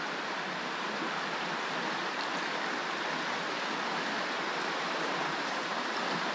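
Steady sound of river water running.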